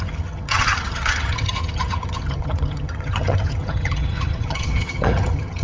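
Iced drink sucked up through a straw from a glass, with a few light clicks along the way.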